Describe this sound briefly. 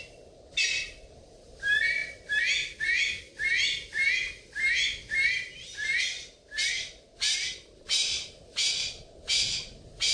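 Male golden pheasant calling.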